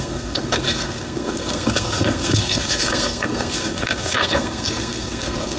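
Paper pages rustling and flicking as a Bible is leafed through, heard as scattered light taps and short swishes.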